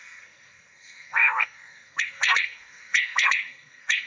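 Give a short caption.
Quails calling: many faint, quick repeated calls.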